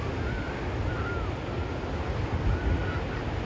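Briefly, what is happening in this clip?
Ocean surf breaking and washing on a sandy beach, with wind buffeting the microphone. A few faint short calls are heard now and then over the surf.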